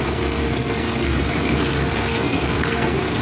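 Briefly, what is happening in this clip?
Whole fish frying in shallow oil in a pan, the oil bubbling and sizzling steadily, with a steady low hum underneath.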